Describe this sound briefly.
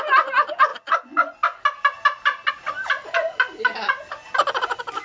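People laughing hard.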